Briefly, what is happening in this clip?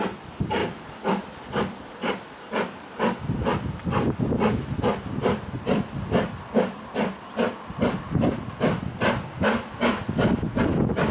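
LMS Black Five 4-6-0 No. 45379 pulling away under steam.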